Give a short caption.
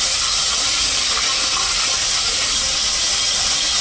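Breaded whiting fillets frying in oil at 400 degrees in a deep fryer: a steady, even sizzling hiss.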